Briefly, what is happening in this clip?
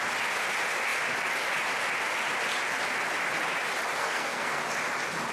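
Audience applauding in a large hall, starting suddenly and holding steady.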